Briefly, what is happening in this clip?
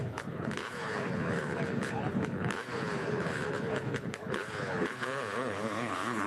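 Honda CR500 two-stroke single-cylinder dirt bike engine revving hard under load as it climbs a steep hill, its pitch rising and falling constantly with the throttle.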